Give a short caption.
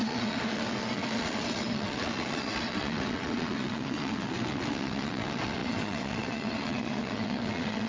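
Double-stack container train's loaded well cars rolling past at speed: a continuous rumble and rattle of steel wheels on rail, with a steady low tone droning underneath.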